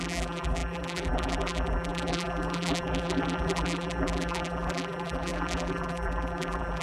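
Steady wash of ocean surf breaking on a sandy beach, an even rushing noise with no distinct single waves standing out.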